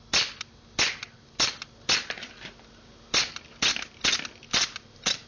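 Walther PPK CO2 blowback BB pistol firing: nine sharp pops in two quick strings, four then five, about half a second apart. Several shots are followed by a fainter click.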